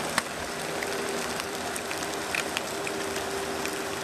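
Tilapia fillets sizzling in hot oil in a grill pan on an electric burner: a steady frying hiss with scattered small pops, over a faint steady hum.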